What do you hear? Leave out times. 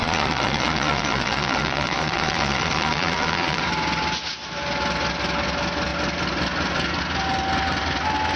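Diesel locomotive hauling a passenger train as it pulls out of the station: a steady engine rumble mixed with the running noise of the coaches passing.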